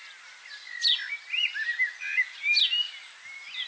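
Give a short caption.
Birds chirping and twittering: short calls and quick up-and-down whistles.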